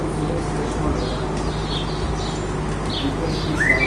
Büchenbach, Erlangen, Deutschland - street works - laying fibre optic calbes
Some soundclips i recorded the last days. I combined them to one bigger part with little breaks.
There are different sounds of road works while laying fiber optic cables into the ground. (sawing machine, little earth mover, drilling etc.)
Bayern, Deutschland, European Union, 4 June